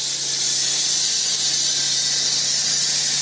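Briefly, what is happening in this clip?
Multiquip SP2 20 hp self-propelled walk-behind concrete saw running steadily while its 356 mm diamond blade wet-cuts a 60 mm deep joint in two-day-old green concrete. A loud, steady, high-pitched hiss of the blade in the concrete rides over a low, even engine tone.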